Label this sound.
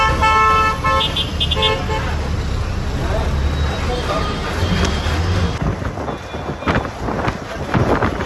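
bus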